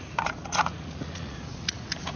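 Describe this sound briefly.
Small cone-shaped ground fountains spraying sparks.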